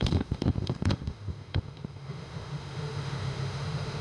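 Inside a moving bus: a quick run of sharp knocks and rattles in the first second and a half, then one more knock, over the bus's steady low running hum.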